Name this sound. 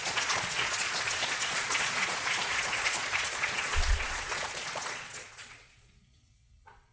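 audience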